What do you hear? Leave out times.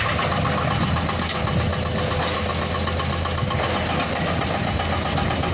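Diesel engines of several hydraulic excavators and dump trucks running together in a dense, steady drone.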